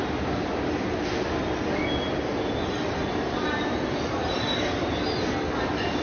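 Escalator running steadily while being ridden, a continuous mechanical noise from its moving steps and drive with no break.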